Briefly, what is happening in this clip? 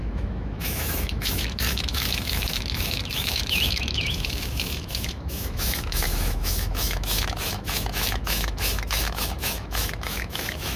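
Aerosol spray paint cans hissing.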